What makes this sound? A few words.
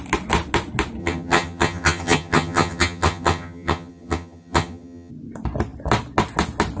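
knife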